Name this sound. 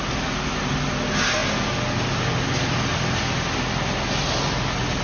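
factory machinery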